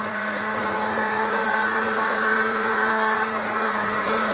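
Hand-held immersion blender motor running at a steady pitch while it purées a cooked cabbage sauce in the pot.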